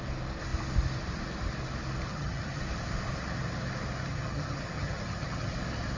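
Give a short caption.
Outboard motor of an approaching 30-foot pontoon boat running steadily: a low, even hum over a steady hiss.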